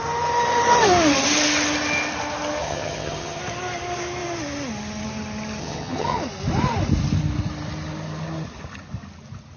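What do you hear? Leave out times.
Traxxas Spartan RC speedboat's brushless motor on 6S running at speed: a steady high whine that steps down and swoops back up as the throttle changes.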